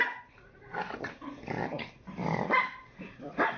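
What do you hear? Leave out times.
Small dogs barking and growling, many short calls at irregular intervals.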